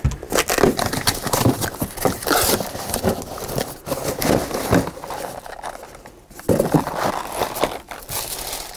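Cardboard shipping case being opened by hand: packing tape and cardboard tearing, tissue paper crinkling and carded toy cars rustling as they are pulled out. Irregular rustles and knocks, loudest about half a second in.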